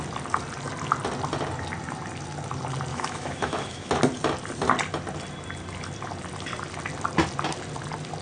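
Thick tamarind curry with turkey berries boiling in a pot, bubbles popping steadily, while a metal ladle stirs through it. There are a few sharper knocks of the ladle about halfway through and again near the end.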